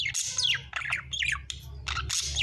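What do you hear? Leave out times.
Pet budgerigars chirping and chattering, a near-continuous stream of short, quick, high calls and squawks.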